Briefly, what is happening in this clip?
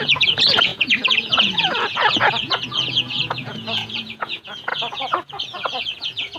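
A flock of chickens clucking and flapping as they crowd in and peck at scattered feed.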